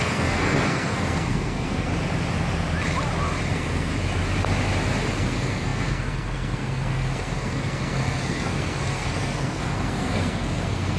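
Small waves washing onto a sandy shore, with wind buffeting the microphone and a low steady hum underneath. One short sharp click about four and a half seconds in.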